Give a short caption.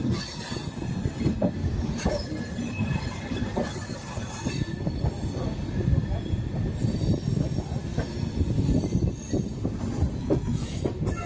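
Lucknow–Patliputra Superfast Express running on the track: a steady rumble of the moving train with a high, thin squeal from the wheels on the rails and scattered clicks and knocks.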